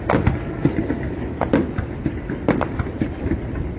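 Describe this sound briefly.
Fireworks going off.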